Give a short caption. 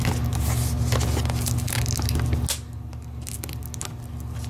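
Plastic packaging being torn and crinkled off a DVD box set, with many sharp crackles, over a steady low hum.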